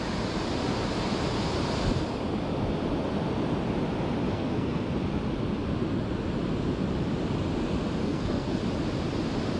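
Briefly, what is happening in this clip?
Steady rush of ocean surf breaking on a beach, with wind buffeting the microphone.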